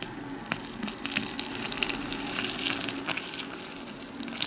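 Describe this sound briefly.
Tiny meatballs simmering in a reddish sauce in a miniature ceramic saucepan, giving a steady fine sizzling crackle with small pops.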